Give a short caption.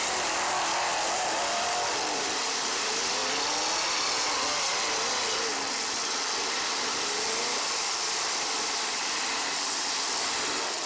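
Engines of several demolition derby trucks revving hard, the pitch rising and falling again and again in a loud, continuous din.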